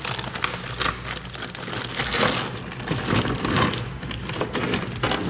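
Loose steel bolts, nuts and washers clinking and jingling as gloved hands rummage through a pile of hardware, with a plastic bag of parts crinkling, loudest a little after the middle.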